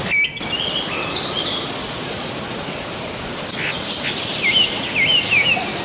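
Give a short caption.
Several small forest birds singing and chirping over a steady faint outdoor hiss.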